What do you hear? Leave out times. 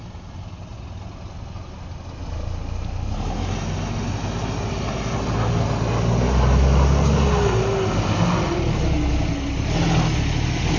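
Heavy Isuzu tractor truck's diesel engine working under load as it hauls a low-bed trailer carrying a sand-dredging boat past at low speed.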